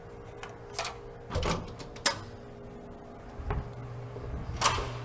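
A few irregular clicks and knocks over a steady low hum.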